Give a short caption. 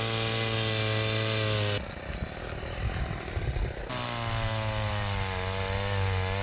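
Stihl MS 170 two-stroke chainsaw running at high revs and cutting through a dead, dry tree trunk, the engine note sagging as the chain bites into the wood and changing abruptly a few times.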